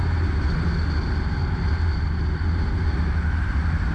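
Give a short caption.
Harley-Davidson Dyna Low Rider S (FXDLS) V-twin running steadily at cruising speed, heard from the saddle with a heavy low rumble and wind rush.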